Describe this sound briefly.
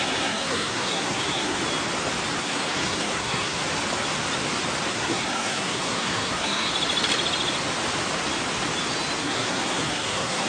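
Japanese robin singing.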